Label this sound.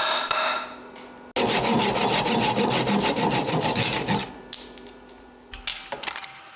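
hammer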